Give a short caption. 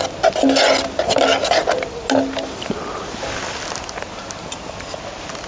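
Metal clinking and scraping in a camping pot of thick pea soup cooking over a fire, as when it is stirred.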